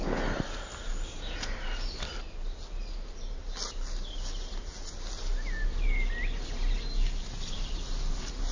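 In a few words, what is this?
insect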